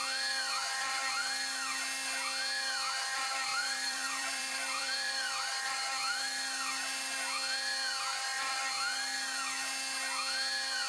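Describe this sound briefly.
CNC router spindle at 18,000 rpm with an end mill climb-milling a circular pocket in aluminum plate.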